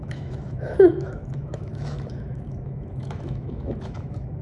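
Close-miked chewing of chicken wings, with paper wrapper rustling and light fork clicks. A brief voiced sound about half a second in.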